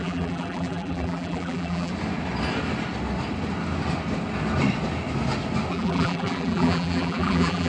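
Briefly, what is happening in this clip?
Railroad tank cars of a freight oil train rolling past: a steady rumble of steel wheels on rail with repeated clickety-clack over the rail joints.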